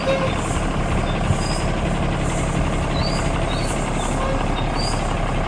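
Large bus's diesel engine running steadily as the coach drives slowly past.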